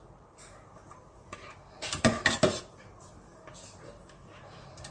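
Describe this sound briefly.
Metal ladle scraping and clinking against a stainless steel pot while scooping thick purée, in scattered knocks with quiet between.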